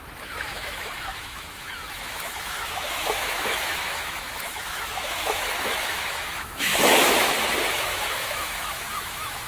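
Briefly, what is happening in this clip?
Ocean surf washing in and out in slow swells.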